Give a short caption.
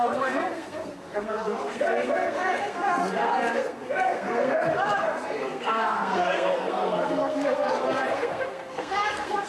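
Many overlapping voices of players and onlookers talking and calling out at once during a small-sided football game.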